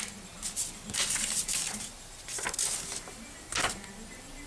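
A series of irregular sharp clicks and short rustles, like handling or tapping, with one louder click about three-quarters of the way through.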